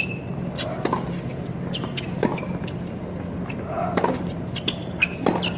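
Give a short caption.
Tennis ball bouncing on a hard court and struck by rackets.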